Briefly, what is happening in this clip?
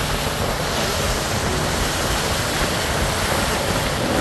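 Steady rushing of wind and water, with wind buffeting the microphone in a low, uneven rumble.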